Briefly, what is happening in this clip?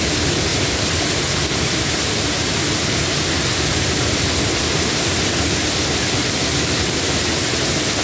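Steady rain falling.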